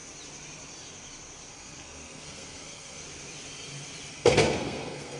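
A single sudden loud bang about three-quarters of the way through, fading away over about a second, over a low steady background hum.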